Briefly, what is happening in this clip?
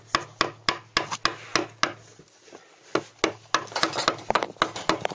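Wood being hand-carved.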